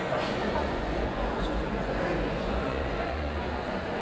cologne, alteburger wall, neues kunstforum - koeln, sued, alteburger wall, neues kunstforum 02
vernissagepublikum abends
soundmap nrw:
social ambiences/ listen to the people - in & outdoor nearfield recordings